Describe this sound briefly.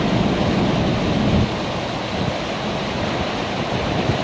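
Fast, high river water rushing over a submerged dam wall: a steady, unbroken rush of white water.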